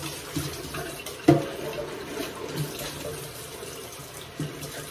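Kitchen tap running into a sink while a container is rinsed out, with a few knocks of the container against the sink, the loudest about one and a half seconds in.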